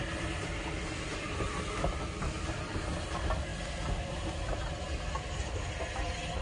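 Bulleid West Country class steam locomotive 34092 'City of Wells' hissing steam, over a steady low rumble, with a few faint clicks.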